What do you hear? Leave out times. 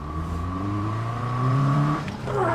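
Subaru engine under hard acceleration, heard from inside the cabin.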